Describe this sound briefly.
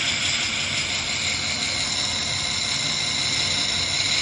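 A blade ground against the spinning wet carborundum wheel of a Kaiten mizu toishi water grinder, giving a loud, shrill grinding whose high tones keep shifting in pitch.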